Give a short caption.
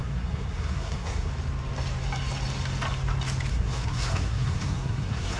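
Drain jetter running.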